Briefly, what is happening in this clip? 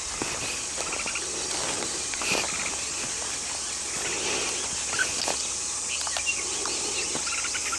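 Dry-hillside ambience.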